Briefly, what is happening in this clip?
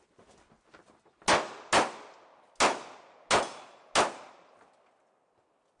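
Handgun fired in rapid strings.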